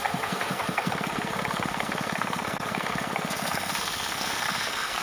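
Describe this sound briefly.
Wood band sawmill running, its Dongfeng diesel engine chugging steadily in fast, even beats. Three short stretches of added hiss come over the engine.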